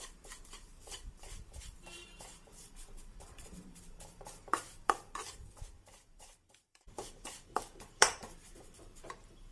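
A spatula scraping and tapping against a non-stick kadhai as roasted gram flour mixed with ground makhana is stirred: irregular soft scrapes and clicks, a few sharper, with a brief silence about six and a half seconds in.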